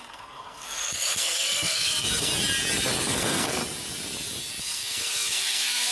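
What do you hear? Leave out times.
A 4-inch angle grinder cutting through a double-walled stainless steel Yeti bottle.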